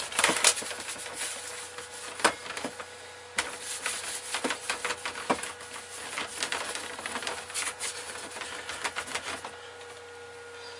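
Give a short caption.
A cloth rubbing and scrubbing across a painted board, with many small knocks and clicks as it is worked back and forth.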